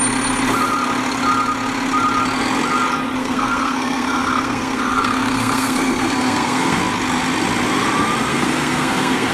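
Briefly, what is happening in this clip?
Diesel engine of an E-Z Pack rear-loader garbage truck running steadily as the truck pulls away and drives past.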